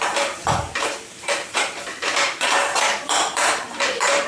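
Steel spoon scraping and clinking against an aluminium kadai while stirring a thick onion-tomato masala as it fries down in oil: a string of short scrapes, about two or three a second, some with a brief ring of the pan.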